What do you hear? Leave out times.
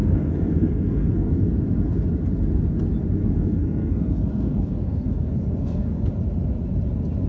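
Jet airliner heard from inside the cabin while rolling fast along the runway.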